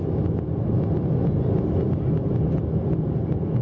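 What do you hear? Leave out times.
Steady low roar of cabin noise inside a Boeing 737-700 in flight: its CFM56-7B turbofan engines and the airflow over the fuselage, heard from a window seat over the wing.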